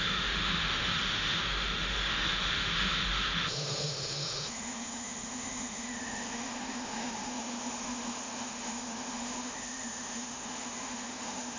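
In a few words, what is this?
snowmobile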